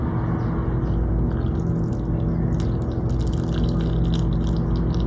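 A thin stream of clear liquid poured from a glass jug onto strawberries in a cake tin, trickling and splashing, with a fizzy crackle of bubbles that grows from about one and a half seconds in.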